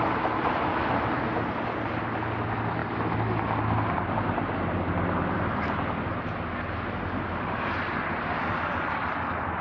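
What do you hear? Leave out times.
Airbus A340-300 on final approach, its four jet engines giving a steady loud roar.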